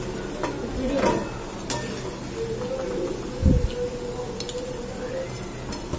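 Battered cauliflower florets sizzling steadily in hot oil in a steel kadai, the sign that they are deep-fried. A perforated steel skimmer scrapes and clinks against the pan a few times as the fried pieces are lifted out.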